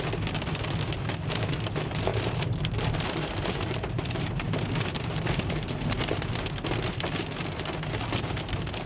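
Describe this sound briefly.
Heavy rain drumming steadily on a car's roof and windscreen, heard from inside the moving car, with a steady low road and engine rumble underneath.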